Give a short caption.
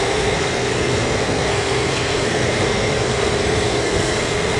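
Steady machine drone, engine-like.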